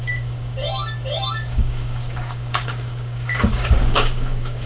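A steady low electrical hum with a few sharp clicks in the second half, typical of computer mouse clicks, and two quick rising chirps about a second in.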